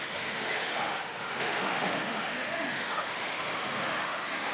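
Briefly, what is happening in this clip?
Radio-controlled off-road cars racing on a dirt track, their motors and tyres making a steady, continuous whirring hiss.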